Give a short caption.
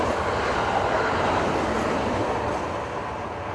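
Kintetsu limited express train running through the station at speed.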